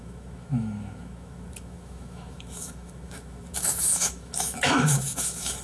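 A man eating a hot mouthful of spicy braised chicken and rice, blowing and sucking air noisily through his open mouth in a few loud puffs partway through. There are short hummed "mm" sounds about a second in and near the end.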